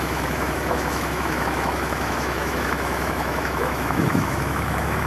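Fishing boat's engine droning steadily under a constant rush of wind and water.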